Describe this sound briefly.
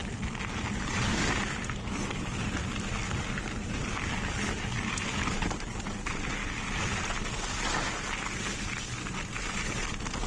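Mountain bike ridden fast down a rough trail: wind buffeting the mounted camera's microphone, tyres rolling over wet dirt, stone and gravel, and the bike rattling and knocking over bumps.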